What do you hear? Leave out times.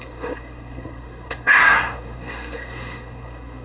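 A man catching his breath after chugging a bottle of malt liquor.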